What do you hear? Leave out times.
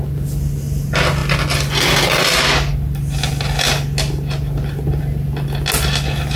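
Handling noise from a coated-canvas cosmetic pouch and its thin gold-tone metal chain: rustling and the chain jingling and clicking in several bursts.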